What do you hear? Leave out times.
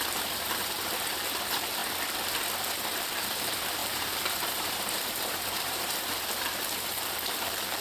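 Rain falling steadily: an even hiss with faint ticks of individual drops.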